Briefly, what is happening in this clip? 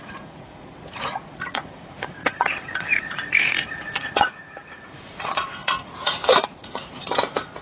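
Water poured into a metal camping kettle in irregular spurts, with metal clinks from the kettle's lid and handle.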